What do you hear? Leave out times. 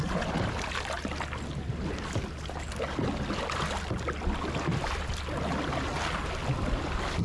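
Kayak paddle strokes through calm water: irregular splashes and drips as the blades dip in and lift out.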